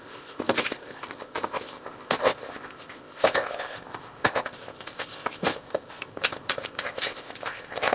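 A cardboard shipping box being handled and opened by hand: irregular taps, scrapes and rips of cardboard, with a longer paper rustle near the end as the flaps and tissue paper come open.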